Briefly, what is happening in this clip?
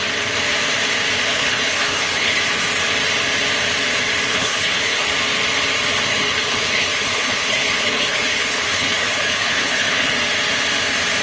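Shoe finishing machine running steadily, its abrasive sanding drums rasping against the edges of a boot's soles and heel. The sanding comes and goes in passes as the boot is pressed to the wheel and lifted off.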